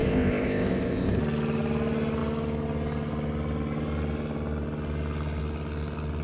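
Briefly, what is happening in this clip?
Light propeller plane flying past overhead.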